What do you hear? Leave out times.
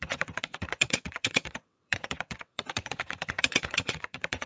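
Typing on a keyboard: rapid runs of keystroke clicks broken by short pauses.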